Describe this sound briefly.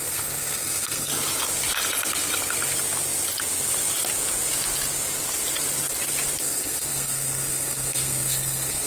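Scattered small clicks and light knocks of wood being handled: hand-made wooden pliers with a wedge and root-cordage binding turned over in the hands.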